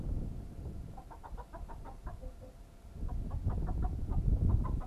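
A bird calling in two rapid runs of short clucking notes, the first about a second in and the second from about the middle to near the end, over a low rumble of wind on the microphone.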